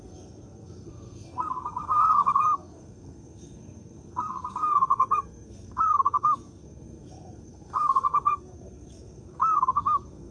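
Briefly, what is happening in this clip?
Zebra dove (perkutut) cooing.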